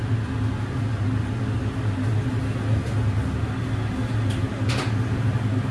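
A steady low mechanical hum, with a short clatter about four and a half seconds in.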